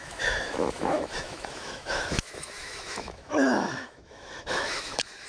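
A man's strained grunts and groans, three or four of them, each sliding down in pitch, as he hauls against a heavy fish on a bent rod. A sharp click comes about halfway through.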